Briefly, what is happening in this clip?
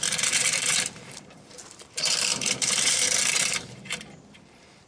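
Manual chain hoist being worked by its hand chain to lift a pickup bed.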